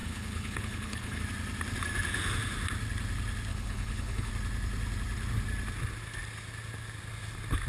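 ATV engines idling with a steady low rumble, with some wind on the microphone.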